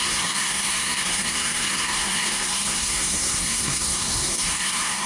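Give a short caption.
Parkside 12 V cordless reciprocating saw, mounted blade-up under a homemade table as a precision scroll saw, running steadily.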